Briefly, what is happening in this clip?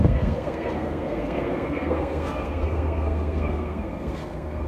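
A distant engine droning steadily, its pitch drifting slowly up and down.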